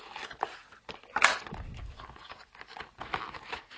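Cardboard phone packaging being handled on a wooden tabletop: rustling, sliding and small knocks as the inner box comes out of its sleeve, with one louder scrape and thud about one and a half seconds in.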